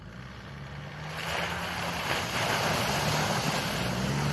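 A 4x4 SUV engine running steadily as the vehicle fords a shallow stream, with water splashing and sloshing around its wheels. It grows louder as the vehicle approaches and passes close by.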